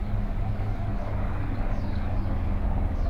慈濟醫院花蓮院區, Taiwan - birds sound
Aircraft flying through, Environmental sounds, birds sound
Binaural recordings
Zoom H4n+ Soundman OKM II
24 February 2014, 10:34